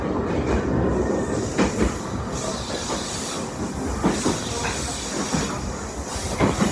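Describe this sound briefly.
Senzan Line electric train running at speed, heard from inside the carriage: a steady rumble of wheels on rail with irregular clacks and knocks.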